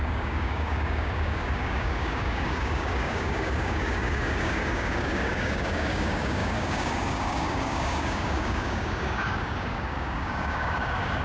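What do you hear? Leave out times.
Jet airliner engines at takeoff power.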